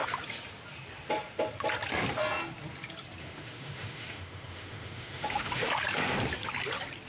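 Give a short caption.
Water splashing and dribbling over a waterproof kite's skin.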